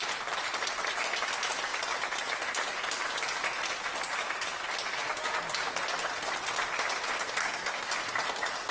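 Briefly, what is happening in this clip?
Audience applauding steadily, many hands clapping together.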